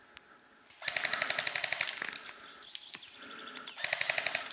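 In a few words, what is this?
airsoft gun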